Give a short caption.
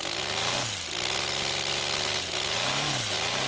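Roto 130 FSI three-cylinder model aircraft engine running on a test stand, spinning a propeller. It is new and being run in, and it is starting to run smoothly after about two litres of fuel. It runs steadily.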